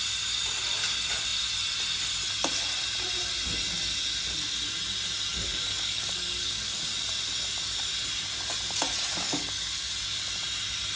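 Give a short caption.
A pot of rice noodles boiling hard on a portable gas burner, making a steady hiss, as the noodles are stirred with tongs. A handful of sharp clicks come from the tongs knocking against the pot.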